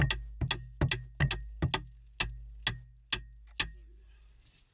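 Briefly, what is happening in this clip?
Hammer blows driving timber headboards into place.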